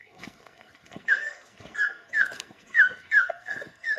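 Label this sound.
dog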